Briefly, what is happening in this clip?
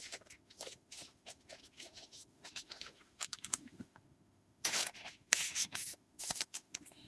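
Foil wrapper of a trading-card pack crinkling and tearing as gloved hands handle it and pull the cards out: a run of irregular crackles.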